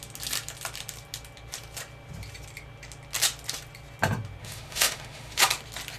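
Plastic wrapper of a baseball card pack crinkling and tearing as gloved hands open it, with a few sharper crackles in the second half.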